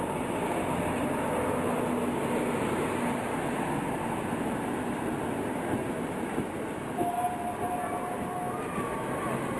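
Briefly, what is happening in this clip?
Intercity passenger train's coaches rolling slowly past at close range: a steady, loud noise of steel wheels running on the rails.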